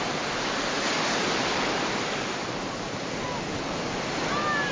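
Ocean surf breaking and washing through the shallows: a steady, even noise of white water.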